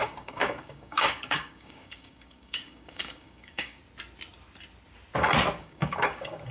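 Hard plastic parts of a take-apart toy plane clicking and knocking together as they are handled, a string of sharp clicks with the loudest about five seconds in.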